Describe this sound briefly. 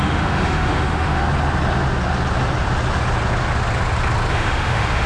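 Motorbike engine running steadily under way through city traffic, heard from a camera mounted on the bike.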